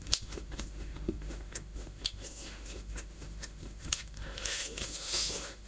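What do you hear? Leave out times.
Close-miked chewing and biting of a Giriraj chicken drumstick, with meat torn off the bone by mouth.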